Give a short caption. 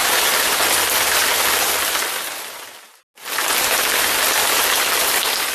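Steady rain falling, a soft even hiss with scattered small drop ticks.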